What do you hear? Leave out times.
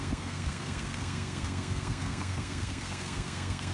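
Outboard motor running steadily, pushing a small aluminium boat along at cruising speed, with the hiss of water and wind along the hull and a few light knocks.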